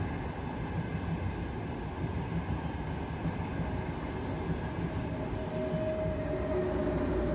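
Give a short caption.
Frecciarossa ETR 500 high-speed train passing on the far track, a steady rumble of wheels on rails that grows slowly louder.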